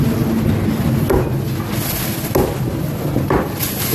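A heavy chopping knife strikes through tuna flesh into a thick round wooden chopping block three times, each a sharp single chop roughly a second apart.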